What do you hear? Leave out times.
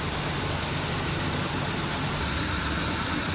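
Heavy farm machinery engines running steadily with a loud, low drone.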